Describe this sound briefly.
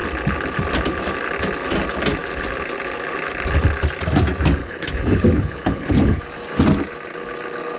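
Electric drain-cleaning machine running steadily with a constant hum while its cable is worked through a grease-clogged kitchen drain line.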